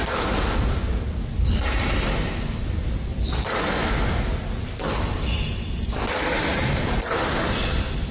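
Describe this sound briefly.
Squash rally.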